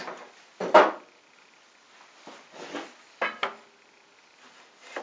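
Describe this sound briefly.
Cut maple boards knocking, clacking and sliding against each other and on a table saw's metal top as they are handled, stacked and squared up. The sounds come as irregular clatters and rubs.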